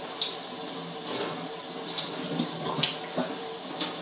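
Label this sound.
water tap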